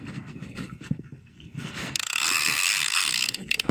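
Shimano Torium conventional fishing reel being cranked, its gears and ratchet making a rapid run of clicks. A loud hiss comes through from about two seconds in until shortly before the end.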